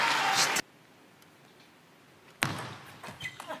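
Loud crowd noise cuts off abruptly under a second in. After a near-silent gap, a table tennis ball gives a sharp knock near the end, followed by a few lighter clicks as it is struck and bounces in a rally.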